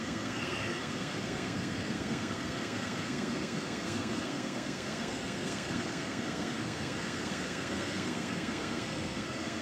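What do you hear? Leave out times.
A freight train of rail tank wagons rolling past close by. Their wheels make a continuous, steady rumble on the rails.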